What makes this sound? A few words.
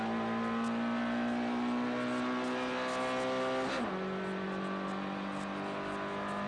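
race car engine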